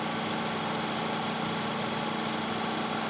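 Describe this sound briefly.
Milling machine cutting a slot in a tool-holder block with a roughing end mill: a steady spindle hum under the grinding hiss of the cutter in the metal.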